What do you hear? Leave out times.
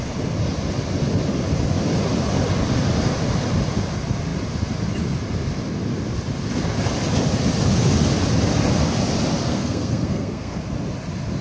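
Surf breaking on a sandy beach, the foamy swash rushing up the sand and draining back as backwash, with wind rumbling on the microphone.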